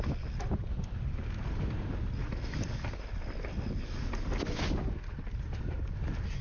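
A 2023 Santa Cruz Megatower full-suspension mountain bike descending a dirt trail at speed: wind buffeting the microphone over the rumble of the tyres on the ground, with frequent sharp clicks and rattles from the bike over roots and rocks, and a brief hiss about four and a half seconds in.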